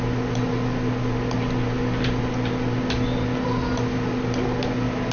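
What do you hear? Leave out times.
Computer mouse and keyboard clicks, scattered and irregular, from someone working in 3D modelling software, over a steady low electrical hum.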